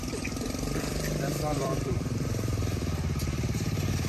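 Small motorcycle engine running, a fast even pulse that grows steadily louder.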